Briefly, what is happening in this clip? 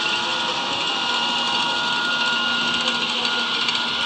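Electric walk-behind floor scrubber running.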